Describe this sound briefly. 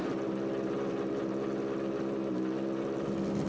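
Ferrari F430 GT2 racing car's 4-litre V8 sweeping in pitch as it passes on track. After a cut, the engine starts up and runs at a steady high idle.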